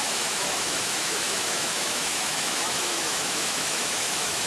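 Waterfall cascading and splashing over rock close by: a loud, steady rushing hiss of falling water.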